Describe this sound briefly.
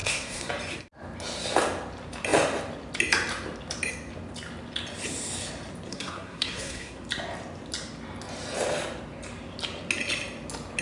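Close-miked eating sounds: a metal fork clicking and scraping on a plate as spicy instant noodles are picked up, with chewing and slurping between, in many short irregular strokes.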